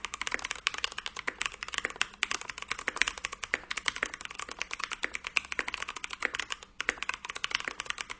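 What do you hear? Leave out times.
Mechanical keyboard with Gateron Box Ink V2 Black linear switches, a brass plate and Cherry-profile PBT keycaps being typed on.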